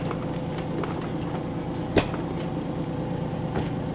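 A single sharp click about two seconds in as the grow light's power is connected and the light comes on, followed by a fainter click near the end. A steady low hum lies underneath.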